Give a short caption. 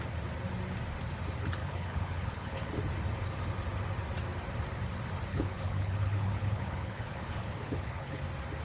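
A knife blade scraping and cutting a soft, crumbly block of reformed powder over a bowl of loose powder.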